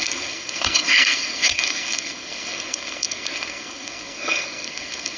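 Small Bahco axe chopping into a resin-soaked fatwood stump: three sharp strikes a little under a second apart, chipping pieces off the wood.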